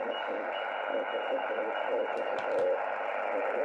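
Shortwave receiver audio from a Yaesu FT-818 tuned to lower sideband on the 40 m band, played through a small Bluetooth speaker: a steady hiss of band noise, cut off above the narrow sideband filter's passband, with a faint voice in it.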